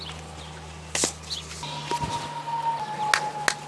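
Two sharp smacks close together near the end, like hand claps, over a faint steady hum.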